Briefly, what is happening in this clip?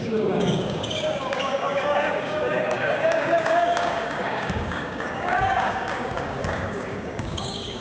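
Gymnasium sound of a basketball game in a large echoing hall: voices of players and spectators calling out.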